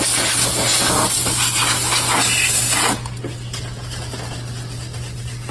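Compressed-gas duster can spraying in short hissing blasts, blowing dust off a refrigerator's condenser coil; the spraying stops suddenly a little over two and a half seconds in.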